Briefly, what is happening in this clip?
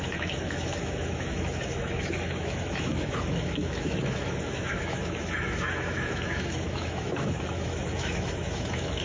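Food sizzling in a frying pan on a burner turned up high, with scattered taps and scrapes of a utensil against the pan.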